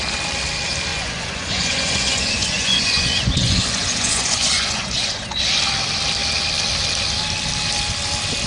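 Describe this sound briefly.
Small electric motors of a cheap toy RC car whining steadily as it churns through shallow water.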